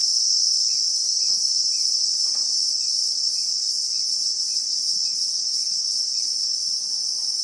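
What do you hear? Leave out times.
Cicadas, the insects known in South Africa as Christmas beetles, shrilling in a continuous high-pitched buzz.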